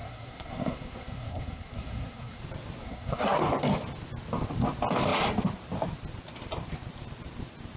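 A large cardboard shipping box being opened by hand: its flaps pulled back and rubbed, with two louder spells of cardboard scraping about three and four and a half seconds in.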